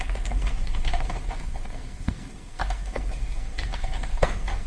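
Typing on a computer keyboard: quick, irregular key clicks.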